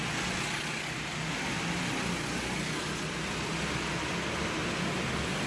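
Go-kart engines running steadily as several karts lap the track, echoing through a large indoor concrete hall.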